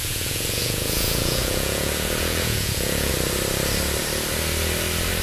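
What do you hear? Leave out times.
Outdoor background.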